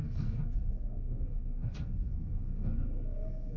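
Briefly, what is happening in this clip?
Nankai electric train accelerating out of a station, heard from just behind the driver's cab.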